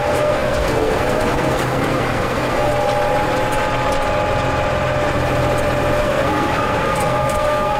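Large farm tractor's diesel engine running steadily, with a steady whine over the rumble and a few faint clicks. A brief dropout comes just before the end.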